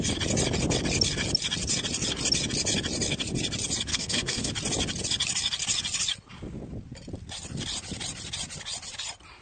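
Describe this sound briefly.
Curved palmyra-tapping sickle (paalai aruva) being sharpened: the steel blade is scraped rapidly back and forth along a sharpening surface, a loud rasping in several runs of quick strokes with short pauses between.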